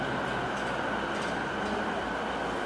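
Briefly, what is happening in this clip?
Mitsubishi IGBT-VVVF inverter E217 series electric train running: a steady train rumble with faint tones and a few short high clicks.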